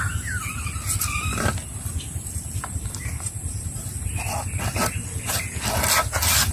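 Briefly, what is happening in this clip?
Crows cawing in three runs of three or four caws each, over scattered sharp clicks and knocks from a hilsa fish being cut by hand.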